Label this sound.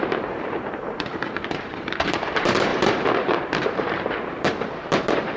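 fireworks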